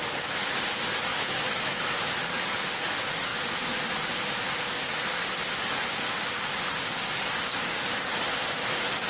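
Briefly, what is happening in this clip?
Insects calling outdoors: a constant high-pitched drone.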